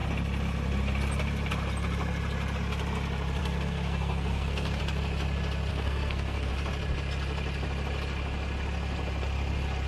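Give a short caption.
Force Orchard mini tractor's diesel engine running steadily under load as it pulls a rotary tiller through a flooded, muddy field.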